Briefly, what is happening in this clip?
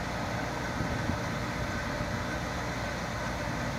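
Engine idling with a steady low hum.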